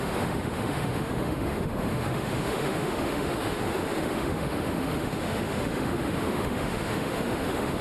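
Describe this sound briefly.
Steady wind rushing over an action camera's microphone as a skier descends, mixed with the hiss of skis sliding over packed snow.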